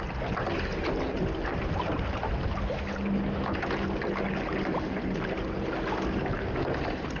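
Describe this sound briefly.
Water splashing and rushing along a one-person outrigger canoe's hull as a single-blade paddle dips in stroke after stroke, with wind on the microphone. A faint low hum comes and goes.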